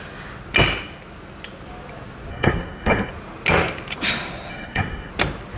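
Screwdriver and pliers knocking and clicking against the seized engine oil pump of a Bajaj Pulsar NS 160's opened crankcase as it is pried out: about seven sharp knocks, the loudest about a second in and again a little past halfway. The pump is jammed solid and has to be broken out.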